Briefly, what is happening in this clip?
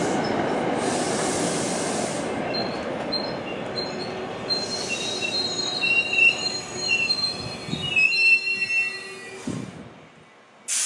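NJ Transit electric push-pull passenger train rolling past and fading away.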